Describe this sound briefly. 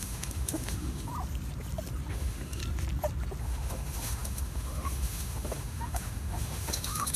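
Pit bull puppies nursing: short, high squeaks and whimpers now and then over a run of small clicks from suckling.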